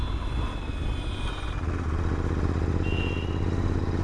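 Royal Enfield Interceptor 650's parallel-twin engine running under way, with road noise; about two seconds in the engine sound grows fuller and stays so. A short high beep sounds about three seconds in.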